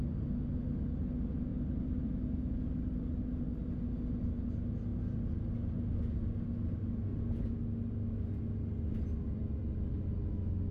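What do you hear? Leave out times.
Cabin sound of a MAZ-203.945 city bus under way: its Weichai WP7NG natural-gas engine runs steadily with a low hum over road and tyre noise.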